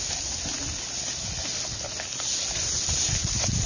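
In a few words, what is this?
alpaca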